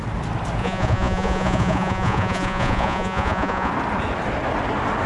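Road traffic: a passing vehicle's engine hum and tyre noise that swell about half a second in and then hold steady.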